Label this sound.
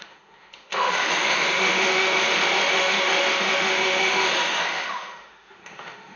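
blender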